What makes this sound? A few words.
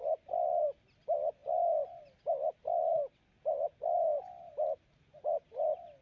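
dove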